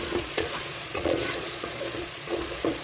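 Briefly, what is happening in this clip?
Diced vegetables frying in oil in an aluminium pot, a faint steady sizzle.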